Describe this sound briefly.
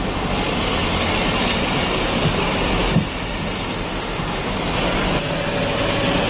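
Storm wind and rough, breaking water, with wind buffeting the microphone; the hiss swells in several gusts.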